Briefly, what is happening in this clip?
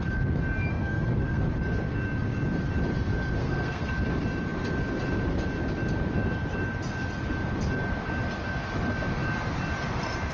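Freight train of tank cars and covered hoppers rolling slowly past: a steady rumble of wheels on rail, a few clanks of couplers and car bodies, and a thin, steady high squeal over it.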